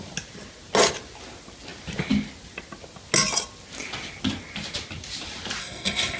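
Two sharp clicks about two seconds apart, with a few softer knocks and taps in between: a dog's paws and claws striking and scraping a hard plastic balance platform as she steps on and off it.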